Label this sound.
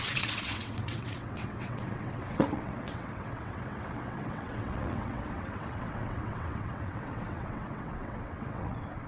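spray can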